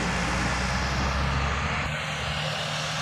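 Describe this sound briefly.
Road traffic: a steady low hum of passing vehicle engines.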